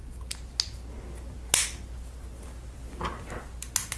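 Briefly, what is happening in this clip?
Small plastic LEGO bricks and plates being pressed together and handled by hand: irregular sharp clicks and snaps.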